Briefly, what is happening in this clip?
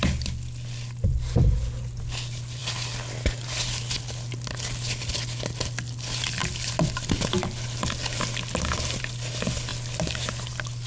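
Wet block of gym chalk crackling and crumbling, a fizzing sizzle full of small crunches and squishes, with a few louder crunches.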